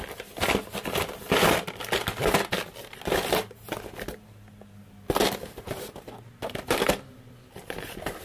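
Cardboard coffee boxes being handled and slid against one another inside a cardboard shipping carton: a run of irregular rustles and scrapes that thin out near the end.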